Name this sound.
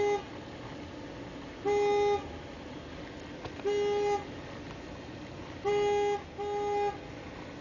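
car alarm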